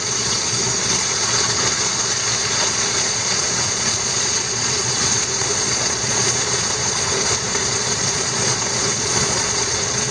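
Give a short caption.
Battered horse mackerel deep-frying in hot oil in a frying pan.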